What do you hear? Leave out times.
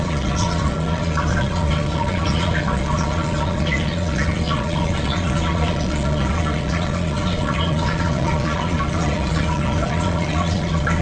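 Aquarium filter running: water trickling and dripping steadily, with many small drips, over a low, steady electric hum.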